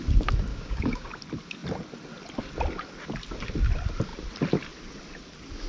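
Water sloshing and splashing in irregular bursts, with small knocks and clicks, as someone moves through shallow water.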